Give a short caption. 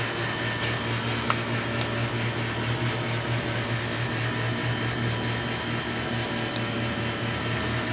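Carrier central air-conditioner outdoor condensing units running: a steady rush of air from the condenser fan over a steady low hum.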